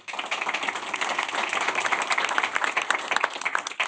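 Audience applauding: many people clapping together in a dense, even patter that starts suddenly and holds steady.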